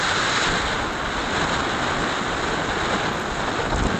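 Wind buffeting the microphone over road noise from a moving motorcycle, with a short low thump about four seconds in.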